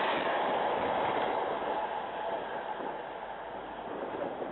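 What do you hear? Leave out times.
Amtrak Amfleet passenger coaches passing close at high speed, a loud steady rush of wheels on rail and air.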